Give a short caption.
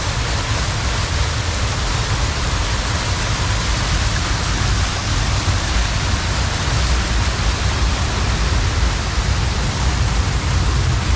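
Fountain water splashing, a steady hiss that gradually grows louder, over a steady low rumble.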